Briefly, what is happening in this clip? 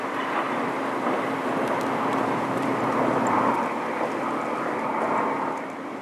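Container ship passing on a river.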